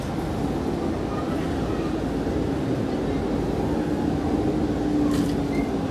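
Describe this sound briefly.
Interior of a moving city bus.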